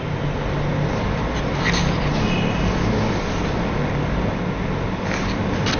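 A coloring book page turned, with a brief paper rustle about one and a half seconds in, then a hand brushing and smoothing the paper a few times near the end, over a steady low background rumble.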